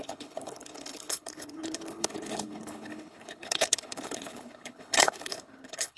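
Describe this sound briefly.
Hand screwdriver backing small screws out of the plastic case of an APC Back-UPS 1400.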